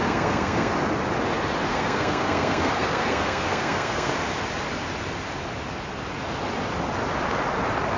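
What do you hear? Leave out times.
Ocean surf: waves breaking and washing in.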